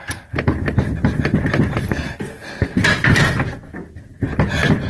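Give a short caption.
Irregular clunks and knocks of metal parts being handled and fitted while a hand works the steering shaft coupler under a car.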